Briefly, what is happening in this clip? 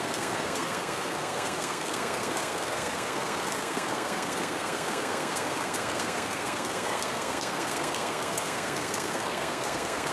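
Steady rain falling on a window pane: an even hiss with scattered light ticks of single drops.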